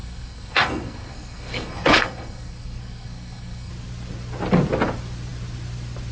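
Two sharp clacks about a second apart, then a door latch clicking and a closet door being pulled open, over a faint steady hum.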